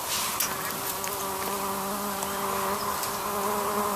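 A flying insect buzzing close to the microphone, a steady low hum that starts about a second in.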